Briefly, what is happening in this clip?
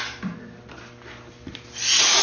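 Compressed-air blow gun blasting into a hole saw to clear out chips and the cut slug.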